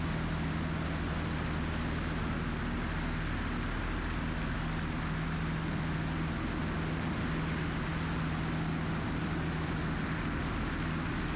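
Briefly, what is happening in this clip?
Cessna 150 in flight: its four-cylinder Continental O-200 engine and propeller making a steady drone, heard from a camera on the wing with a strong, even rush of air over it.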